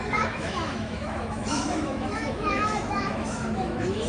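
Children's voices and chatter in the background, with a steady low hum beneath.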